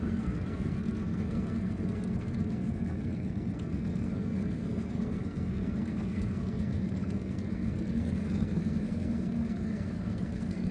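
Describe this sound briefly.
A boat's engine drones steadily at a low pitch, with light water and wind noise over it.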